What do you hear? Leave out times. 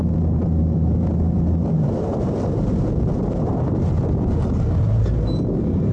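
Twin Suzuki outboard motors running hard under load, pulling on a tow line to free a grounded boat, their props churning the water.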